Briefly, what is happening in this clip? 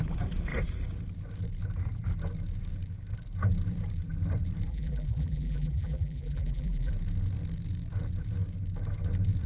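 Heavy wind rumble on a boat-mounted camera's microphone while a Laser dinghy sails through choppy sea, with water slapping and splashing against the hull in irregular sharp hits.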